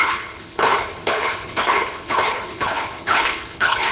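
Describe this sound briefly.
Metal spatula stirring and scraping corn kernels around a frying pan: irregular runs of quick scrapes and clinks with short pauses, over a faint sizzle of the corn frying.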